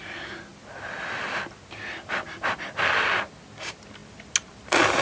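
A person slurping instant ramen noodles off chopsticks in several drawn-out sucking draws, the loudest about four and a half seconds in.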